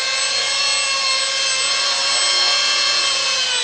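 Micro electric RC Bell 222 helicopter, its electric motor and rotor giving a steady whine while hovering. Near the end the pitch falls as it settles onto the landing pad and throttles down.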